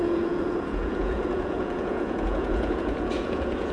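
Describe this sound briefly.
A light-rail tram passing along the street.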